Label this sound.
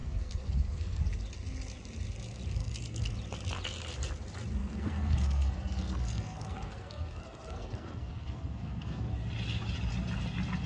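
jet airliner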